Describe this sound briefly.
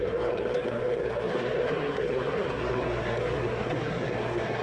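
Electric vehicle-recovery winch on a Ford Ranger running under load, a strong wavering whine over the vehicle's engine running.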